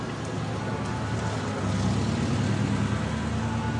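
A motor vehicle engine running at idle: a steady low hum that swells slightly about halfway through.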